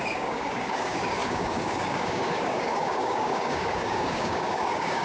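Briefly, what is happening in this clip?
A First Great Western InterCity 125 (HST) runs through the station at speed.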